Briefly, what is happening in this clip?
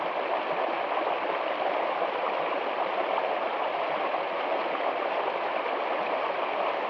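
Small creek running steadily over rocks, an even rushing and gurgling of water with no change in strength.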